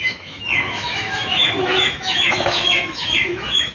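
Birds chirping: a busy run of short, falling chirps that stops just before the end.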